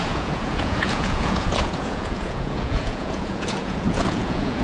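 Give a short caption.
Wind buffeting the microphone in uneven gusts, with scattered short clicks and scrapes.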